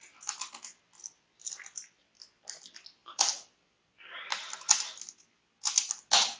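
Typing on a computer keyboard: irregular key clicks, with a few louder keystrokes near the middle and end.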